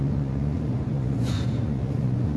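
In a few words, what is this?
breathing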